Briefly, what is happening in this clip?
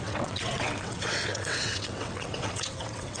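A person chewing and biting food close to the microphone: wet mouth clicks and crunches of rice, raw cucumber and salted fish eaten by hand.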